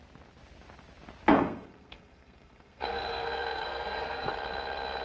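A single loud thump, then a telephone bell rings steadily for about two and a half seconds and cuts off.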